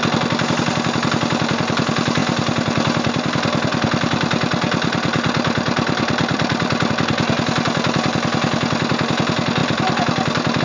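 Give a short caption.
Small single-cylinder diesel engine running steadily with a fast, even beat, belt-driving a rice drum thresher.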